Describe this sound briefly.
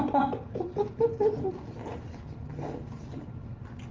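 Ramen noodles being slurped and chewed close to the microphone, with many small wet mouth clicks and light chopstick taps.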